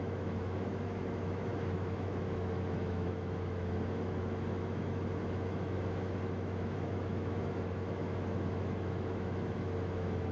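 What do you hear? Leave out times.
John Deere 7800 tractor's six-cylinder turbo diesel running steadily at constant revs, heard from inside the cab, with a low drone and a steady whine over it.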